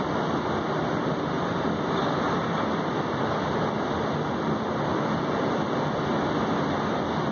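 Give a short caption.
Steady rain falling on a wet balcony tabletop and railing, an even, unbroken hiss of rain.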